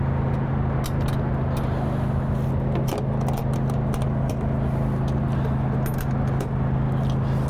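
A steady, low mechanical hum holding one pitch throughout, with a few sharp clicks along the way.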